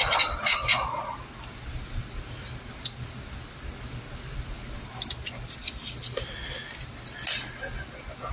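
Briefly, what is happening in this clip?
Metal clicks and snicks of two Spyderco folding knives, a Military 2 and a Para 2, as their blades are swung open and closed and the locks engage.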